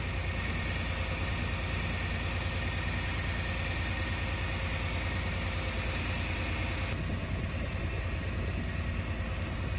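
Farm tractor engine running steadily while pulling a hay wheel rake, an even low throb heard from inside the cab.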